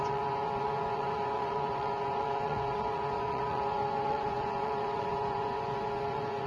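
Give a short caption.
Steady electric hum with several fixed tones from a vibratory stress relief exciter, an electric vibrator motor clamped to a welded steel part, running at constant speed to shake the part.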